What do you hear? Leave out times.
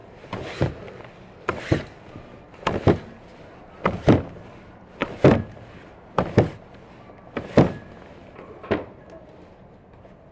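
Bread dough being slapped and pressed into an enamel basin while kneading.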